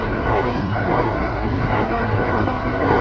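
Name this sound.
train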